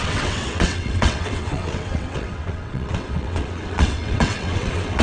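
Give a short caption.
Passenger train coaches rolling past close by, over a steady low rumble. The wheels click over the rail joints in repeated groups.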